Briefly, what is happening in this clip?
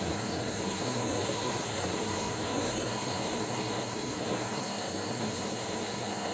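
Steady noisy hum of a large airport terminal hall.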